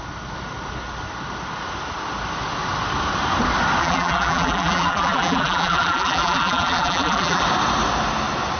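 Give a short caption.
Keikyu 1000 series four-car electric commuter train running past on the tracks.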